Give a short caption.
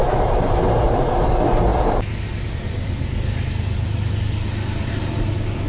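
Metro-North commuter train running, a steady rumble heard from inside the passenger car.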